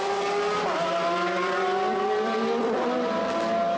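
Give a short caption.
Porsche 991 RSR GTE race cars' naturally aspirated flat-six engines at full throttle, the pitch climbing through each gear and dropping back at every upshift as the cars pass and pull away.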